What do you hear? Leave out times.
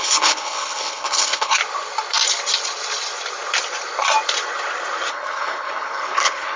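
Kitchen handling sounds: scattered clinks and knocks of utensils and cookware, over a faint steady hiss.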